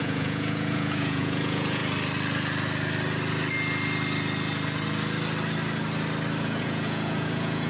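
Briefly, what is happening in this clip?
Power tiller's single-cylinder diesel engine running as it drives its loaded trolley through mud.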